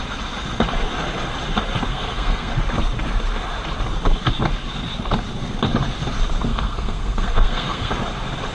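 Plastic alpine slide sled running down a concrete track, with a steady scraping rumble and irregular knocks and clatters as it rides over the run.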